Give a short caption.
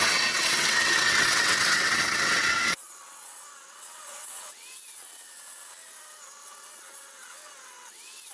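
Electric angle grinder with a cut-off disc cutting through a steel wheel hub.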